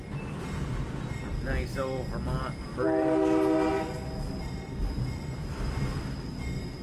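Alco RS-1 diesel locomotive #405's horn sounding one chord blast of a little over a second, about two and a half seconds in, over the steady rumble of the train running on the rails.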